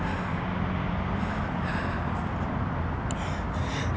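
A steady low rumble under a light hiss, with a single brief click about three seconds in.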